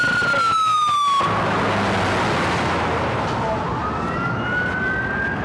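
Emergency vehicle sirens wailing: one slowly falling tone that breaks off about one and a half seconds in, then a steady rush of noise, with a second wail rising again near the end.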